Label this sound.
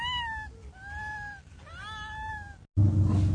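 monkey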